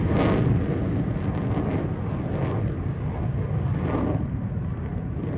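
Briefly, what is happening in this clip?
Jet engine noise of an F/A-18 Super Hornet flying overhead.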